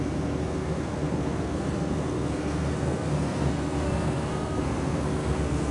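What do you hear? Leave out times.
Large Volvo wheel loader's diesel engine running steadily with a constant droning tone.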